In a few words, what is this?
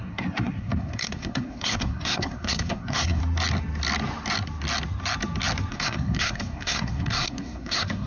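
socket ratchet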